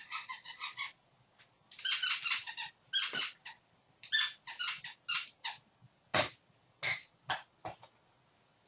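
Squeaky dog toy being chewed, giving short high squeaks in quick runs, with the loudest single squeaks near the end.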